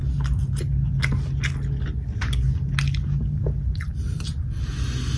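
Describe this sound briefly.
Close-up chewing and biting of boneless breaded fried chicken, with many short crisp crunches and wet mouth clicks over a low steady hum.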